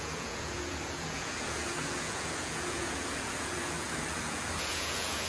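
Steady rushing noise of an indoor waterfall, even and unbroken, with a faint low hum beneath it.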